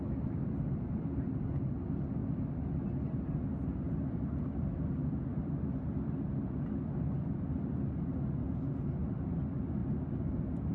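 Airliner cabin noise in flight: a steady, deep rumble of engines and rushing air that holds an even level throughout.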